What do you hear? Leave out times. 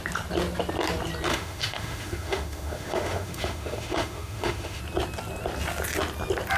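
Close-up crunching and chewing of raw vegetables, a small raw purple eggplant among them, dipped in sambal.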